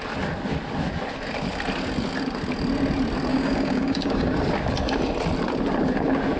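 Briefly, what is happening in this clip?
Hardtail mountain bike (2020 Trek Procaliber 9.6) ridden along a narrow dirt singletrack: its 29-inch Maxxis tyres rolling over the dirt and the bike rattling over bumps, with undergrowth brushing past.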